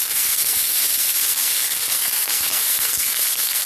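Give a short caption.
Pieces of beltfish frying in hot oil in a pan: a steady sizzling hiss dotted with many small crackles and pops.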